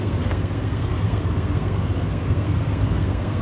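Marker pen squeaking on a whiteboard in a few short strokes as numbers and a clock hand are drawn, over a steady low hum.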